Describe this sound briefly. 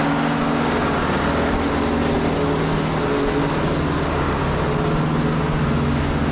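Diesel engine of a parked tractor-trailer idling with a steady drone, over the rumble of a loaded hand truck's wheels rolling across asphalt.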